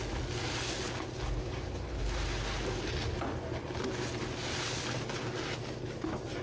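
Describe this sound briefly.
Soapy sponge being squeezed by hand, suds squishing and crackling in soft, uneven swells with a few small clicks.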